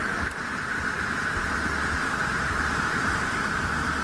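Hand-held green Bengal flare burning with a loud, steady hiss as its flame and sparks jet out.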